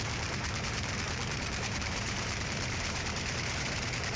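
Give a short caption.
Landini tractor engine running steadily under load while pulling a plough through the soil.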